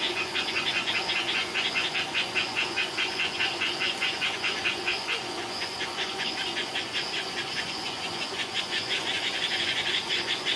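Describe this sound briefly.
Insects singing.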